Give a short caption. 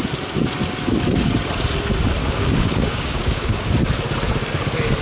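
Wind buffeting the microphone: an irregular low rumble that rises and falls in gusts.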